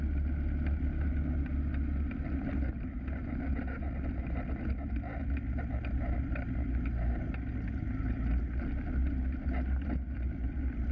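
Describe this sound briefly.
ATV engine running steadily while riding along a dirt trail, heard close up from the machine the camera is mounted on.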